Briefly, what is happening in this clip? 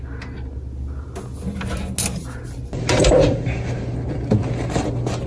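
Handling noise of belongings being unpacked onto a desk: rustling with a few sharp knocks and clacks as things are set down.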